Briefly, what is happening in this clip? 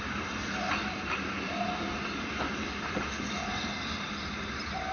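Steam-hauled passenger train rolling over the rails and away, a loud, steady rumble that slowly fades.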